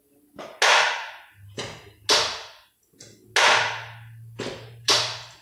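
Chain brake of a Stihl chainsaw, engine off, snapped on by hand at the front hand guard. Four sharp snaps come about a second and a half apart, most with a softer click just before.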